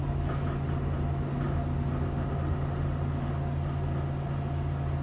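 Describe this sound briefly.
Steady low hum inside an ÖBB Nightjet sleeping car as the train runs.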